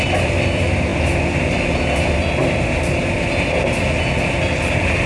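Commercial kitchen extractor hood fan running, a steady low rumble with a hiss above it.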